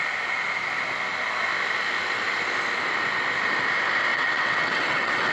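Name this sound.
wind noise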